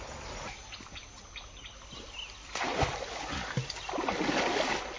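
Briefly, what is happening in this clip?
River water splashing and churning as a man wades and sweeps his hands through the shallows.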